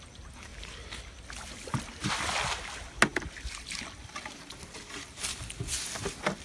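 A cast net swishing out and landing on the pond surface about two seconds in, a brief hissing splash, with a few sharp knocks around it and scattered rustling near the end.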